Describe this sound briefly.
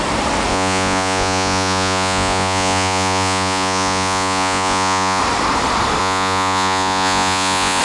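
Tram pulling away from the stop.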